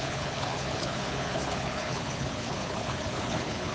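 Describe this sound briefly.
Steady engine and road noise of a vehicle driving over a rough, broken road, with a few short knocks and rattles.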